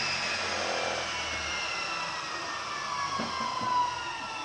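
Handheld circular saw running down after being switched off, its whine falling slowly and steadily in pitch. There is a light knock about three and a half seconds in.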